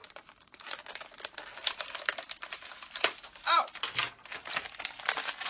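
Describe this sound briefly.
Clear plastic packaging crinkling and crackling in irregular bursts as an action figure is worked out of its tray.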